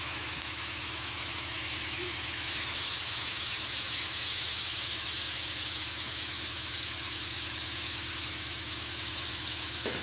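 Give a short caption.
Pork belly strips frying in a non-stick pan.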